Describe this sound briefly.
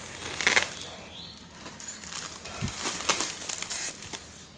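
Plastic bubble wrap crinkling and rustling as it is cut open with a utility knife and peeled back, with many scattered sharp crackles.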